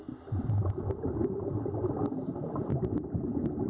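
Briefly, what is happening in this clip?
Scuba regulator breathing heard underwater.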